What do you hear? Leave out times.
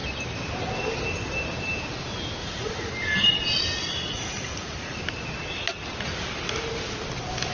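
Spring woodland birdsong: several songbirds calling in short, high chirps and phrases against a quiet background.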